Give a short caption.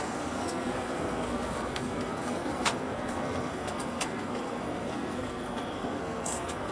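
Steady road and engine noise inside a moving vehicle, with a faint low hum and a few light clicks.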